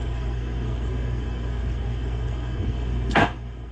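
A single short, sharp snap a little over three seconds in, from the 0.036-inch retainer wire and the bending pliers as the freshly bent loop is handled against the plaster model. It sits over a steady low hum.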